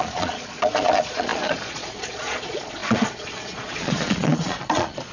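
Water splashing and sloshing as a lú fish trap is handled, with a few irregular knocks, the loudest about two and a half seconds in.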